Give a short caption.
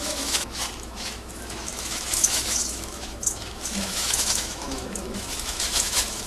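Irregular rustling and crinkling of disposable plastic gloves as salt and a ground seasoning are shaken from jars over shredded chicken in a stainless steel bowl.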